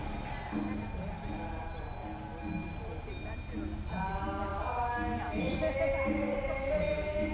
中山區集英里, Taipei City - Sitting intersection
Sitting intersection, Temple chanting voices, Traffic Sound
Sony PCM D50+ Soundman OKM II
Taipei City, Taiwan